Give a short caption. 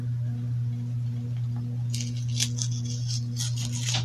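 A steady low electrical hum with a faint pulsing buzz runs throughout.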